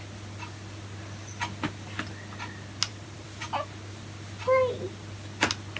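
A baby in a pram gives one short, pitched coo or whimper that bends up and down, about four and a half seconds in, over a few faint clicks and knocks.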